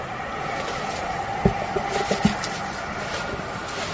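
Steady background hiss with a few soft, short low bumps a little before halfway through.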